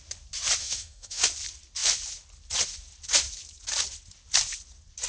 Close recording of walking through thin covering of melted / melting snow. Sort of loopable. Voice Recorder Pro with Samsung Galaxy S8 internal mics > Adobe Audition.